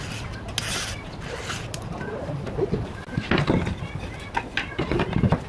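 A short scratching as a pencil marks a pine board along a steel rule. Then wooden strips are knocked and clattered onto a wooden workbench as they are stacked, with three sharper knocks.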